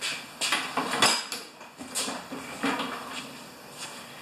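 Footsteps on a concrete floor: a handful of short, irregular scuffs and clicks.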